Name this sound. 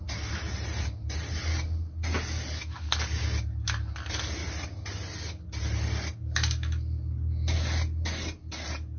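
spray can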